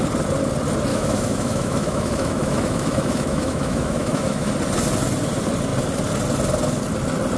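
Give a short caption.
Predator 6.5 hp single-cylinder four-stroke engine on a drift trike running under way, its pitch rising and falling repeatedly as the throttle is opened and eased.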